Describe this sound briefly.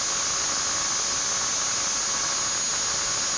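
Angle grinder running at a steady high-pitched whine while a small metal ring is held against it and ground down.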